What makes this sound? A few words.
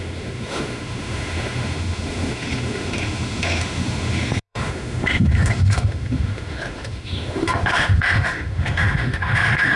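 grill grate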